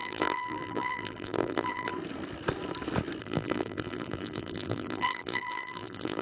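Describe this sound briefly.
Mountain bike riding down a snowy trail: a steady rush of tyre and wind noise, with frequent knocks and rattles from the bike over bumps. Several times, the brakes squeal briefly at one steady high pitch.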